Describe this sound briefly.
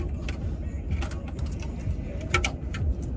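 Plastic fork clicking and scraping in a clear plastic takeout salad container, a few scattered clicks, over a steady low rumble in the car cabin.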